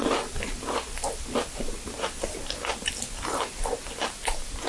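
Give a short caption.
Close-miked chewing and biting of a Valrhona chocolate financier: a steady, irregular run of small mouth clicks and smacks.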